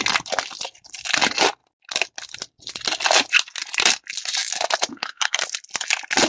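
Foil wrapper of a trading-card booster pack being torn open and crinkled by hand, a string of irregular rips and crackles.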